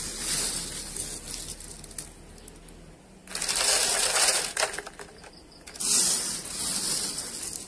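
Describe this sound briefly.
Handfuls of uncooked rice poured into a clear plastic container.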